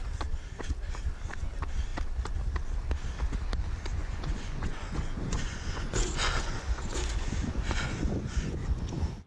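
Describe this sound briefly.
BMX bike tyres rolling fast over rough concrete, a loud rumble full of small knocks with wind on the microphone.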